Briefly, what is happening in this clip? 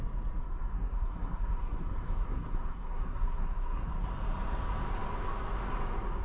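A moving car's steady road and engine rumble, heavy in the low end.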